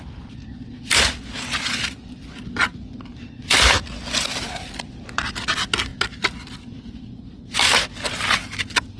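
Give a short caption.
Hard knocks of stone and hand tools as rocks are set and dirt is packed around them.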